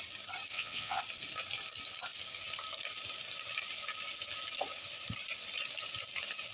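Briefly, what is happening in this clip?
Sliced onions and shallots sizzling in melted butter, with scattered clicks and a few knocks from a spatula stirring them in the pan.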